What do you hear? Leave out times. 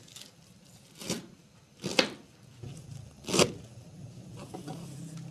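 Kitchen knife chopping fresh herbs and green onions on a plastic cutting board.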